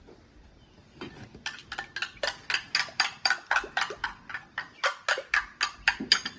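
Metal spoon beating eggs in a ceramic bowl: quick, even clinks of the spoon against the bowl, about four a second, starting about a second in and stopping shortly before the end.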